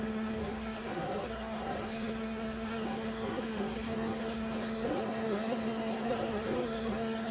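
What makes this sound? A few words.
electrical hum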